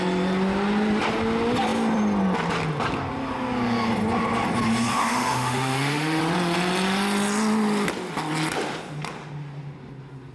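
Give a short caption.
Fiat Uno Turbo's turbocharged four-cylinder engine revving up and falling back over and over as the car is driven hard through slalom gates.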